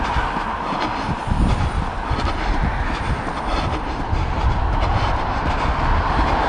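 Steady rumbling noise and irregular low bumps from a camera carried on a run beside a road, with traffic noise mixed in.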